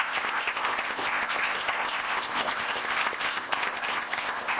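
Audience applauding: a dense, steady mass of hand clapping from a large crowd.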